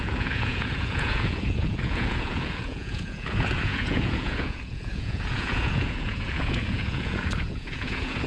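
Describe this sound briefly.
Wind buffeting the microphone of a camera on a Commencal Meta mountain bike ridden fast down a dirt trail, mixed with tyre noise on dirt and the knocks and rattles of the bike over bumps.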